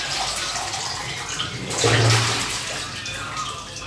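Water pouring and splashing from a plastic colander into a plastic basin as noodles are drained, loudest about two seconds in. A sharp knock near the end.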